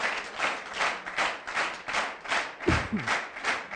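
Studio audience clapping together in a steady rhythm, about three claps a second.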